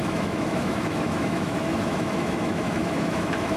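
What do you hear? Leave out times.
Boeing 737-800's CFM56 turbofan engines running at high take-off thrust, heard inside the cabin from a seat over the wing: a loud, steady jet noise with a hum of fan tones, as the airliner lines up and rolls down the runway.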